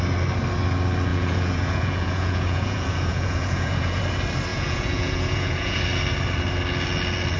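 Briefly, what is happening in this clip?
A boat's engine running with a steady low drone and a few steady humming tones above it.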